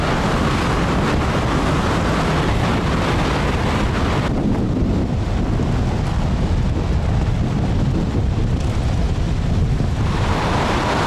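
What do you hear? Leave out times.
Off-road vehicle driving on a rough sandy dirt track: engine and tyre noise with wind rushing over the microphone, changing abruptly a few times.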